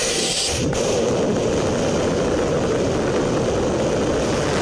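Steady roar of a rocket motor as a missile launches from its silo, an unbroken noise with no rise or fall in level; a brighter hiss on top cuts off about a second in.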